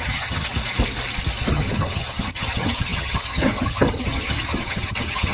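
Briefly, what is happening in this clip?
Rice-paper-wrapped turkey sausage rolls frying in hot oil: a steady hissing sizzle.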